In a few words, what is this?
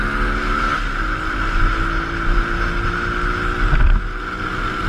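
motorcycle engine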